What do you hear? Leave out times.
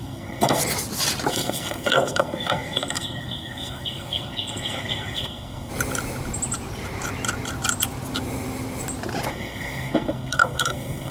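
Scattered clicks, clinks and knocks of hand work on an electric radiator fan and its plastic housing as they are taken apart, with a few sharper knocks among lighter rattling of small parts.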